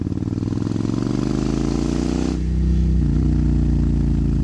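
A 2003 Suzuki Intruder 1400's V-twin engine through Vance & Hines Classic II pipes, accelerating with its pitch climbing for about three seconds. About two seconds in, the pitch drops back a little and the engine keeps pulling, loud and steadier.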